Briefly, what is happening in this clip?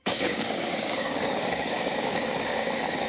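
Coobinox hand blender on its chopper bowl attachment, running and mincing ginger.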